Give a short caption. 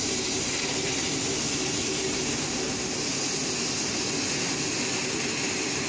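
Laser die-board cutting machine at work: a steady hiss of air blowing at the cutting head as it burns through the plywood board.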